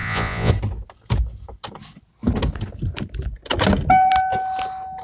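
Keys rattling and small clicks of handling inside a 1995 Mustang's cabin, then a sharp knock just before four seconds in. After it the car's warning chime sounds as a steady tone, breaking off once briefly near the end.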